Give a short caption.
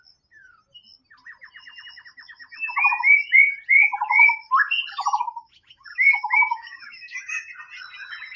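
White-rumped shama singing.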